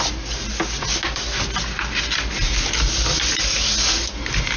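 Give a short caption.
Hands rubbing and pressing the protective covering sheet flat over a diamond painting canvas: soft rustling of the sheet with scattered small crinkles and ticks.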